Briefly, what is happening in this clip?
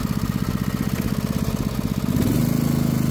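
Briggs & Stratton 5 hp horizontal-shaft tiller engine running after repair, its speed rising and falling several times as the throttle lever is worked.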